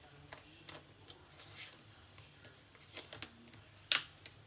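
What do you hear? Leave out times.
Scattered light clicks and taps of hands handling a Samsung Galaxy Z Fold 2 Thom Browne Edition box and its packaging tray.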